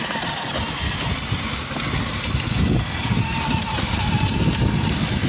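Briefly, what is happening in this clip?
Battery-powered toy ride-on motorcycle driving along, its electric motor and gears giving a steady, slightly wavering whine as its plastic wheels roll over wet pavement.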